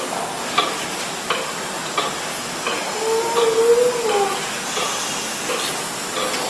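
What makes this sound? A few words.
footsteps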